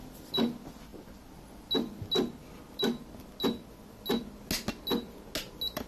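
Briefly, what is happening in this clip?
Computerized sewing machine's control buttons being pressed one after another as a stitch is set.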